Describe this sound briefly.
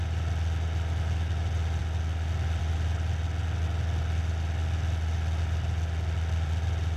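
Single-engine light aircraft's piston engine and propeller droning steadily in flight, heard from inside the cockpit: a low, even hum with no change in power.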